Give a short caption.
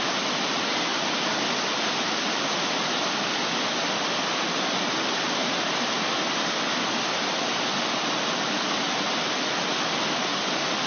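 A small waterfall and mountain stream rushing steadily into a rocky pool.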